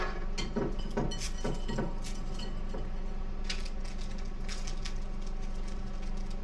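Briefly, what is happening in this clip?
Preparing instant noodles.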